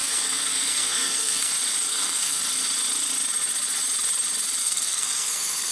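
DeWalt cordless drill running steadily, its 10 mm glass drill bit grinding into a glass bottle wetted with water. This is the final, larger bit boring the hole right through.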